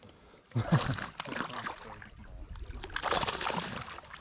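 Water splashing and sloshing against the side of a small boat as a hooked fish is brought alongside and reached for by hand, in two choppy stretches.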